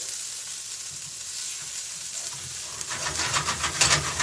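Diced onion and garlic sizzling steadily in a frying pan. From about three seconds in, a spatula stirs them with quick scraping strokes against the pan.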